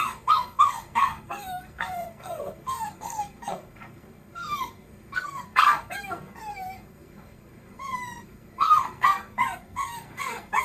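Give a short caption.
A puppy whining and yelping in short cries that fall in pitch, in two bouts.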